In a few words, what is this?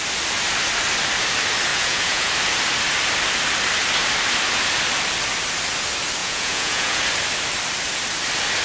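steam locomotive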